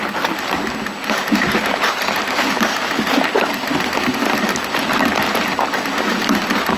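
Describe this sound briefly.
Irregular crackling and rustling of dry twigs, needles and moss on a pine-forest floor as someone moves across it, with scattered sharp snaps.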